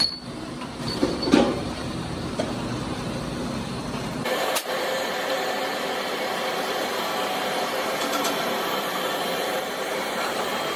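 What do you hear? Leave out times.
Pillar drill press running and cutting into steel bar stock for truck kingpins, a steady machine noise.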